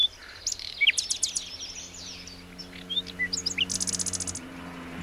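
Songbirds chirping and singing, with a fast trill about four seconds in. A faint, steady engine hum sits underneath and grows louder near the end.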